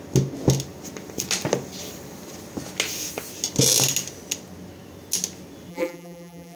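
Black-and-white domestic cat grooming itself, licking its paw and leg: a series of short, irregular clicks and rasps, the loudest about halfway through.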